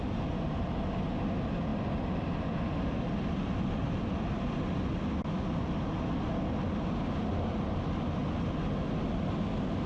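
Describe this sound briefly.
Steady rushing wind noise on the microphone of a camera mounted on a moving bicycle, mixed with road noise from rolling along smooth asphalt.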